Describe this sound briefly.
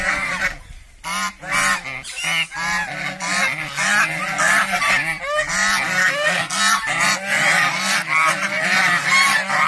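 A flock of white domestic geese honking.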